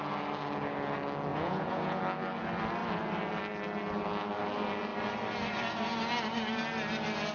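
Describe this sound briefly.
Engines of several 1.6-litre touring race cars running hard on a circuit, their pitch climbing and dropping as they accelerate and change gear.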